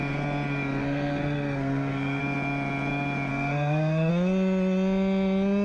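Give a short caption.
Go-Ped scooter's small two-stroke engine pulling away.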